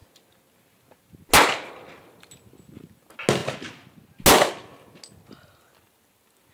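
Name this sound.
pistol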